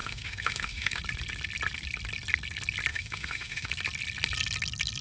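Cooking oil heating in a pan over a wood fire, sizzling with a dense, irregular crackle of small pops.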